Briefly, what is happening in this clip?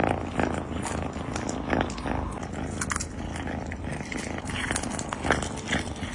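Cat chewing a cooked shrimp close to the microphone, with many small wet clicks.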